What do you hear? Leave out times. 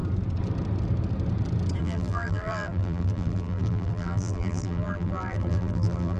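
Steady low rumble of road and engine noise heard inside a car cruising on a freeway. A voice is heard briefly a few times.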